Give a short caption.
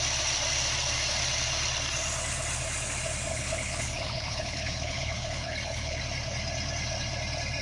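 Ford 302 cubic-inch V8 with a Flowmaster exhaust idling steadily just after a start.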